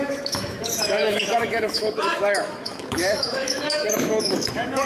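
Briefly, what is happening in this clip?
Basketball game in a gymnasium: a ball bouncing on the hardwood floor as it is dribbled and passed, with players' footfalls and shouts on court.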